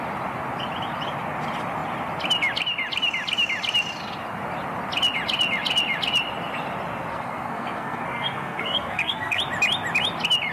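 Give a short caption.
Male northern cardinal singing.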